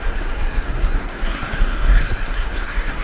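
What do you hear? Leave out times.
Surf washing against the rocks with wind buffeting the microphone: a steady hiss over an uneven low rumble.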